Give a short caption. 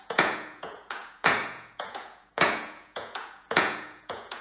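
Table tennis ball in a continuous practice rally against a thin MDF rebound backboard: a steady run of sharp clicks as the ball strikes the bat, the table and the board.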